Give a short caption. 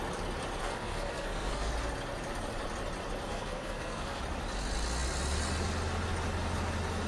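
Heavy truck engine running with a deep rumble.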